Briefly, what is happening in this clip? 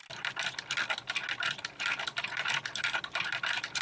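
LEGO Technic mechanism of a model antique sewing machine running, its plastic gears and linkages clattering in a rapid stream of clicks.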